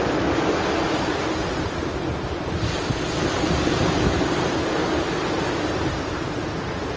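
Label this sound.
waves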